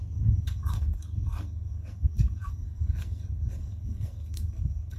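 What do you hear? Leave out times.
Close-up mouth sounds of a person chewing crunchy spicy papaya salad (tam sua pa) into a clip-on microphone.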